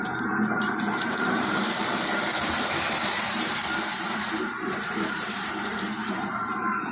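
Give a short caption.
Electric model train running steadily on three-rail track, a continuous small-motor whir with fine mechanical clatter.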